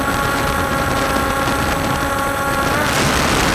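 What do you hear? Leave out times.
Walkera Scout X4 quadcopter's four brushless motors and propellers whining steadily in flight, picked up by the camera on the aircraft itself, several steady tones over a rushing hiss.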